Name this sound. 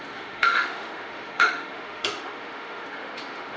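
ladle and pot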